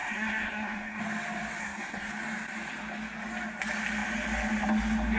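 Ice hockey game on an indoor rink: skates and sticks on the ice over a steady low hum, swelling near the end as a goal is scored.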